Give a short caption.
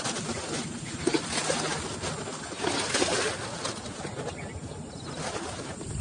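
Lumps of wheat-flour dough ground bait thrown by hand into a pond, splashing onto the water a few times, with birds calling in the background.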